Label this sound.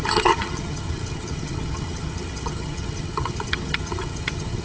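tap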